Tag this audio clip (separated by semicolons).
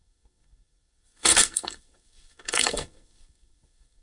hit; throw; garbage; opening; break; bin; bottle; coke; steel; cans; smash; metal; container; noise; rubbish; crash; industrial; tin; toss; can; water; pail; field-recording; trash; empty